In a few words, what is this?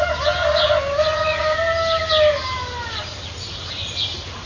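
rooster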